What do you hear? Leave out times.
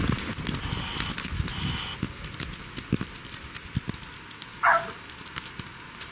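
Footsteps crunching in fresh snow, fading as the walker moves off.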